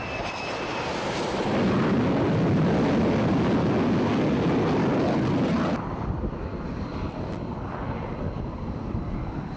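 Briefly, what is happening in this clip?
F-35C's single turbofan jet engine on a carrier landing approach.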